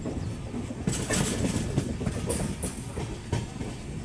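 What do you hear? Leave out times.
Wheels of a moving passenger train coach running over track and points: a steady rumble with irregular clickety-clack as the wheels cross rail joints and switches.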